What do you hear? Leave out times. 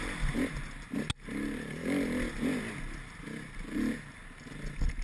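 Enduro motorcycle engine recorded from the rider's helmet, revving up and dropping back again and again through gear changes.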